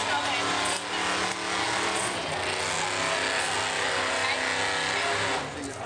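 A motor engine running steadily, with people's voices over it. The engine stops near the end.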